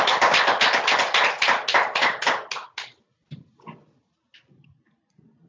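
Audience applauding, dense clapping that stops about two and a half seconds in, followed by a few faint scattered clicks.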